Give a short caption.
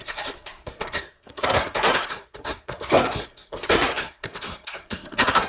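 Repeated knocks, bangs and cracks of demolition work on a hollow ceiling beam being broken open, coming in bursts.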